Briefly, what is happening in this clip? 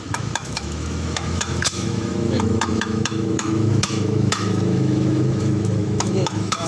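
Metal hand tools clinking and knocking against each other and the floor.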